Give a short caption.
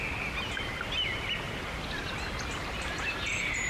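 Eurasian blackbird singing.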